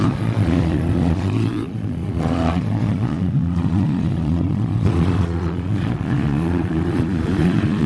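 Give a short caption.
Motocross dirt bike engines racing on the track, revving up and down in pitch as the bikes accelerate, jump and corner, with more than one bike at times.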